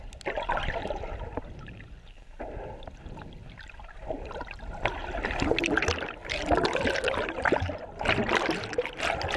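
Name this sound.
water splashing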